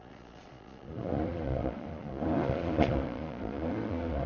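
Mercedes-AMG E63 S's twin-turbo V8 running, heard from inside the cabin. The engine note gets louder about a second in, as the AMG performance exhaust is switched on. A short sharp click comes about three seconds in.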